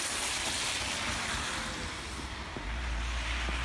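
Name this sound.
car tyres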